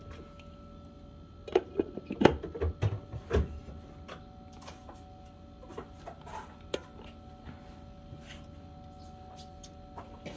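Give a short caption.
Handling clatter of an electric egg steamer being loaded: a metal bowl and a plastic dome lid set in place.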